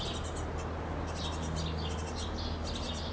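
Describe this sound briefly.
Small songbirds chirping.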